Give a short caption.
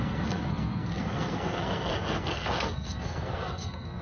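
Tamiya CC-01 RC crawler's electric motor and gear drive whining steadily under load as it climbs loose shale, over the crunching and scraping of its tyres and stones on rock.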